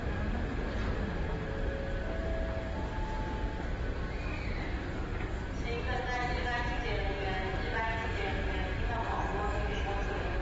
Minquan West Road Station, Taipei City - soundwalk
walking in the Minquan West Road Station, Sony PCM D50 + Soundman OKM II